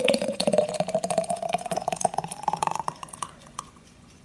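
Thick blended red chile sauce pouring from a blender jar into a glass mason jar: a gurgling pour whose pitch rises steadily as the jar fills, stopping about three seconds in.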